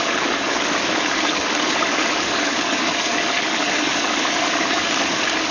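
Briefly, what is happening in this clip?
Chicken masala gravy at a rolling boil in a large pot, a steady bubbling hiss of bursting bubbles.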